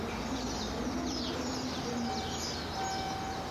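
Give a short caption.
Many small birds chirping and twittering continuously, short falling chirps overlapping one another, over a steady low rumble.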